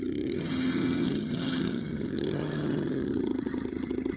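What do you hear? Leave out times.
DLE 20cc single-cylinder two-stroke gas engine on an RC model plane taxiing on the ground.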